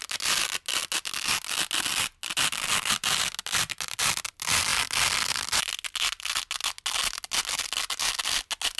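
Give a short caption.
A grey Velcro patch pressed onto and ripped off the Velcro face of a game disc, over and over: a crunchy, crackling rip with brief breaks between strokes.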